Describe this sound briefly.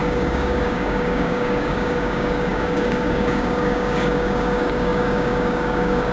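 Irisbus Cristalis ETB12 electric trolleybus standing still with its equipment running: a steady hum carrying a constant tone.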